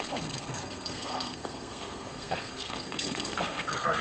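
An American bulldog panting and snuffling as it tugs at a toy, with scattered light knocks and rustles from paws and feet moving on leaf-strewn grass.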